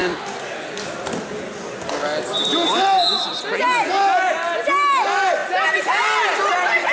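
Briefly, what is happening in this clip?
Overlapping shouting voices of coaches and spectators echoing in a large gymnasium during a wrestling bout.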